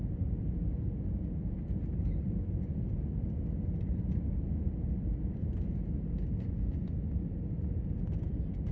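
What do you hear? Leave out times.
Steady cabin noise inside an Airbus A320neo on landing approach: the hum of its Pratt & Whitney PW1100G geared turbofans and airflow over the wing with flaps extended.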